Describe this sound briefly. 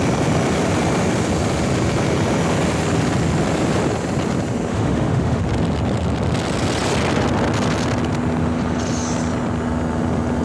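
Loud, steady wind rushing over the microphone of an ultralight trike in flight, with the steady drone of the trike's engine underneath.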